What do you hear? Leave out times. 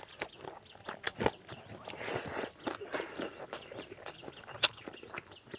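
Close-miked eating sounds: a man chewing mouthfuls of rice and crab curry eaten by hand, with irregular wet mouth clicks and smacks.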